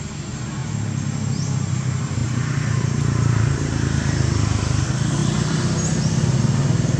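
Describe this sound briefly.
A motor vehicle's engine running with a low, steady hum.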